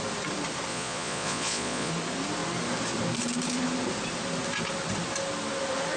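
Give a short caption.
Scattered light clicks and taps as pink stretch fabric is pinned by hand on a wooden worktable.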